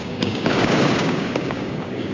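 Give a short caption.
Padel ball being hit with paddles and bouncing off the court and glass walls: sharp knocks at irregular intervals, over a steady murmur of crowd voices.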